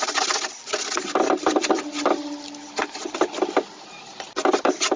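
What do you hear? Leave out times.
Scraping and rubbing on an old trunk's creosote-painted canvas panel.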